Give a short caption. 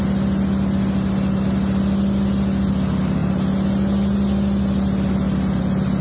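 Steady drone of a T-6 Texan's Pratt & Whitney R-1340 Wasp radial engine in cruise flight, heard from inside the cockpit, with a constant low hum and slipstream noise.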